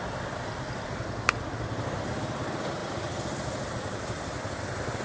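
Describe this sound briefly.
Motorbike and scooter traffic on a busy city street, heard from a moving scooter, with a steady engine hum under the road noise.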